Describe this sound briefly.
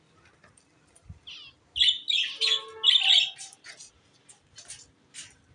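Cage birds chirping in short bursts.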